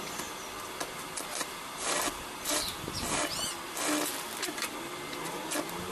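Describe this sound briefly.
Irregular clinks, taps and scraping from small metal parts being handled and worked by hand, spread unevenly across the stretch.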